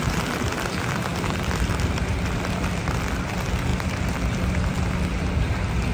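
Passenger ferry passing close, its engine a low steady hum that sets in about a second in, under an even hiss with scattered faint ticks.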